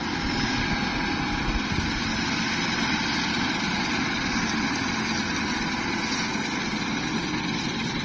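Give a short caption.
New Holland 8070 combine harvester running as it cuts and threshes standing wheat, its engine and machinery giving a steady, even mechanical noise.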